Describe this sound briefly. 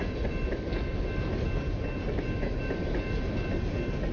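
A BNSF freight train's cars rolling past a grade crossing: a steady loud rumble and rattle with wheels clacking over the rails, under a continuous high ringing from the crossing signal.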